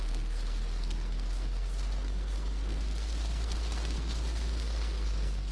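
Heavy rain drumming on a car's roof and windscreen, heard from inside the cabin, over a loud, steady low rumble from the car.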